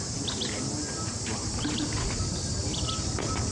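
Outdoor ambience: a steady high-pitched insect drone, with scattered short high chirps and a faint click about three and a half seconds in.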